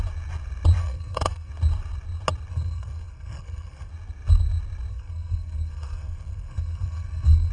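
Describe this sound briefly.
Windsurf board sailing fast across choppy water, with a steady low wind rumble on the microphone.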